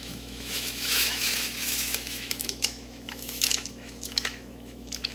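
A foam cup being handled, with rustling and crinkling, then a few small clicks as it is drunk from, over a steady low hum.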